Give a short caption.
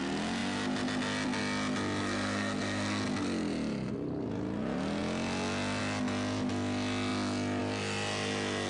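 Cruiser motorcycle doing a burnout.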